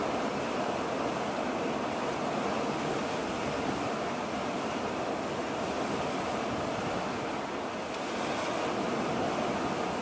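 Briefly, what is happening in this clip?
Steady rushing of water along the hull of a moving ship, mixed with wind.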